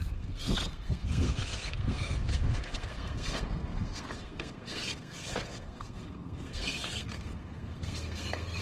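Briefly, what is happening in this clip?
Small 1/12-scale MN96 RC crawler driving over loose rocks: a steady hum from its little electric motor and gearbox.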